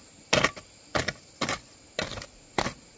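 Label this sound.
chopping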